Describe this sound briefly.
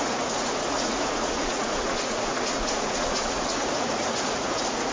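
Steady rain falling on a surface: a dense, even hiss with many fine drop ticks.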